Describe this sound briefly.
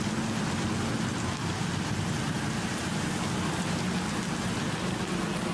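Chopped onions, tomatoes and coriander frying in oil on a large flat griddle.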